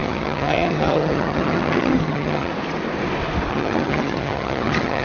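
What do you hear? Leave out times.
Small surf breaking around a kayak and water rushing along its hull, with wind buffeting the microphone.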